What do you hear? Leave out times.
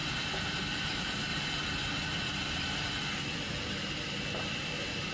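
Steady hum and hiss of running factory machinery, with a constant high whine over it.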